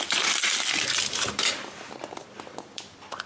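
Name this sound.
foil wrapper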